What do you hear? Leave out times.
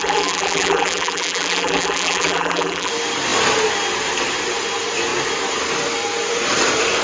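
Upright vacuum cleaner running steadily with a constant motor hum.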